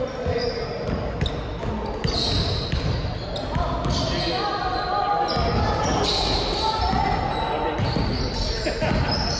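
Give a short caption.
A basketball bouncing and being dribbled on a hardwood gym floor, echoing in a large hall, with players' voices calling out during play.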